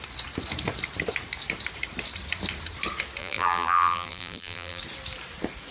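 Small Yorkshire terrier's claws pattering and clicking on paving stones as it runs about, with one short bark about three and a half seconds in and a sharp loud snap just after it.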